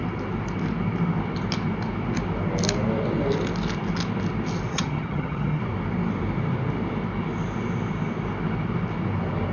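A steady low rumble of background noise, with a scatter of sharp little clicks and crinkles in the first half as clear plastic film and a squeeze bottle are handled.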